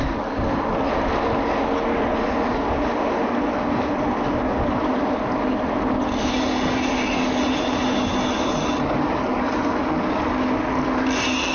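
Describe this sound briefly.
Bicycle riding noise picked up on a bike-mounted camera: steady tyre hum on asphalt and wind, with the rear hub's freewheel buzzing in three stretches while the rider coasts.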